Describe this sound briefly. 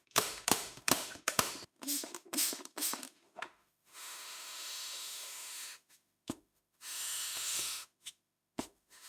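Wood being abraded by hand.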